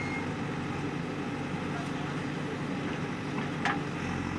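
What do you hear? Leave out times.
JCB 3DX backhoe loader's diesel engine running steadily under hydraulic load while the backhoe arm digs soil and loads it into a dump truck.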